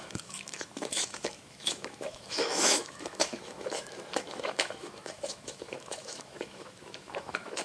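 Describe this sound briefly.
Close-up eating sounds of a person biting and chewing bakso meatballs in spicy sauce.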